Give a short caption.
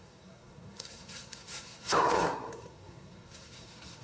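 Damascus chef's knife cutting a red onion on a wooden cutting board.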